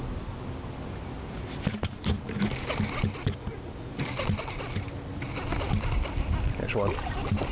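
A handful of sharp knocks and thumps, about seven spread unevenly from about one and a half seconds in, over a steady wash of wind and water.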